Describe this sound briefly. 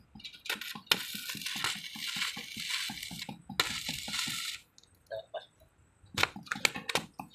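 Electric arc welding on a steel barrier pipe.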